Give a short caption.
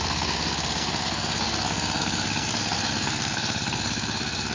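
Single-cylinder diesel engine of a two-wheel power tiller running continuously.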